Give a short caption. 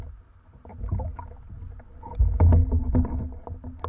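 Water sloshing and splashing around an underwater camera just below the sea surface, with irregular clicks and knocks from handling of the speargun and line.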